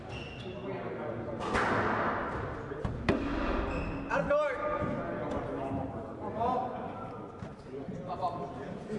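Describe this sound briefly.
Squash play in a glass-walled court echoing through the hall: sharp knocks of the ball off racket and walls.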